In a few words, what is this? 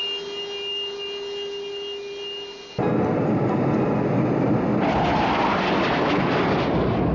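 jet aircraft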